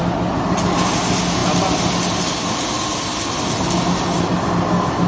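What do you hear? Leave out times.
Automatic box-beam end-clip welding machine running: a steady electrical hum under a dense hiss.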